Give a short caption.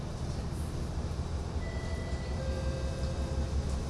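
Mercedes-Benz Citaro city bus heard from inside the cabin while driving: a steady low engine and drivetrain hum with road noise and a few faint clicks.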